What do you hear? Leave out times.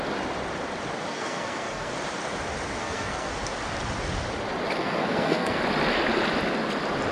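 River water rushing steadily over shallow riffles around kayaks.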